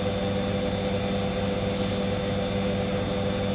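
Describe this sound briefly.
Hoover Dynamic Next front-loading washing machine in its final spin, the drum turning at a steady speed with a constant motor whine and hum.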